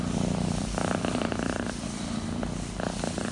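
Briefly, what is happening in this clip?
A female calico cat purring steadily and faintly: a low hum that swells and eases in a slow rhythm.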